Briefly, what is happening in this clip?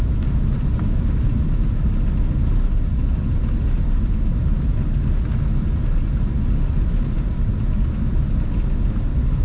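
Steady low rumble of engine and airflow noise inside an Airbus A380 cabin during takeoff, with a faint steady tone above it.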